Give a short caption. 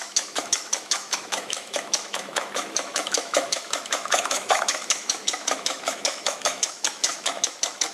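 Wire whisk beating raw eggs in a stainless steel mixing bowl.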